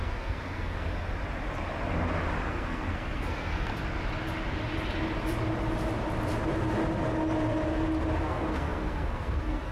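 A Czech 'Bardotka' diesel locomotive (ČD class 751) running as it moves slowly through the station tracks, its six-cylinder diesel engine giving a low, steady rumble. It is fitted with an exhaust silencer, so the sound is muffled. The engine note grows louder in the second half, then eases near the end.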